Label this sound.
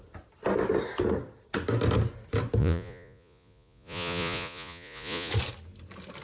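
plastic packaging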